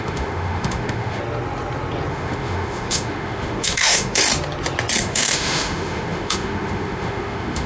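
Washi tape being pulled off its roll and torn by hand: about five short ripping sounds in quick succession between three and a half and five and a half seconds in, after a quieter stretch of handling.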